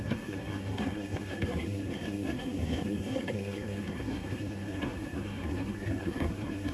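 Electrolux EWC1050 front-loading washing machine tumbling its drum during the 90°C cotton main wash while the water heats. The motor hums steadily with a thin whine, over the clatter and slosh of wet towels in the drum, then stops abruptly near the end as the drum pauses.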